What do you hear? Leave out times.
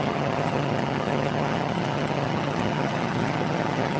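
Tractor engine running at a steady, even drone.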